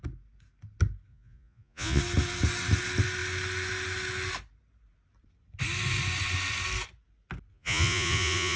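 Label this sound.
power drill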